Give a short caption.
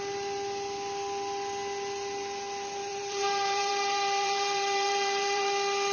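CNC router spindle whining steadily at high speed while a V-bit carves a wooden door panel, with a hiss of cutting over the whine.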